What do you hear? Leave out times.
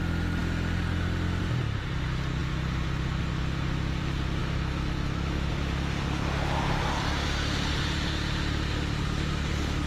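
Motorcycle engine running steadily, heard from the rider's seat over wind and road noise.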